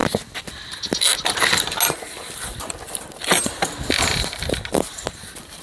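A metal gate chain rattling and clinking against a wooden pole gate and its latch: a quick run of sharp metallic clinks at first, then scattered single clicks spaced out over several seconds.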